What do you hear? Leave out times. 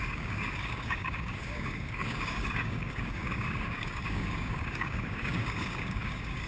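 Wind buffeting the microphone and choppy river water splashing along a sea kayak's hull as it is paddled: a steady rushing noise with a low rumble and a few small knocks.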